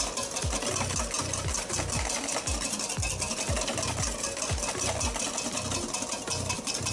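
Wire whisk beating egg whites in a stainless steel bowl, the wires clicking against the metal in a rapid, even rhythm, whipping the whites toward soft peaks.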